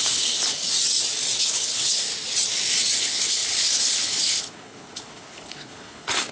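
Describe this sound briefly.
A three-servo hexapod robot walking.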